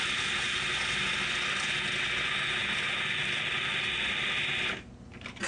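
Electric food processor running steadily, puréeing surimi, tofu and egg into a smooth paste. The motor stops about four and a half seconds in, followed by a brief clatter near the end.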